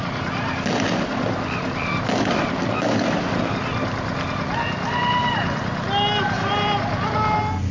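Three shotgun blasts: one about half a second in, then two more close together a second and a half later. Voices call out in the second half.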